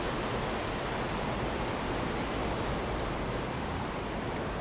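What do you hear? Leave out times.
Steady rush of a shallow creek running over rocks and riffles, heard under a concrete bridge underpass.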